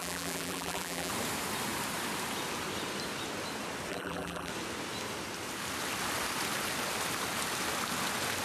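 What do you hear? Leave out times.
City street traffic.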